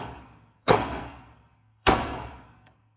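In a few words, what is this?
pistol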